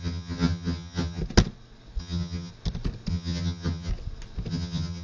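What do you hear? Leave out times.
Irregular clicking and tapping of a computer keyboard close to the microphone, with occasional duller knocks.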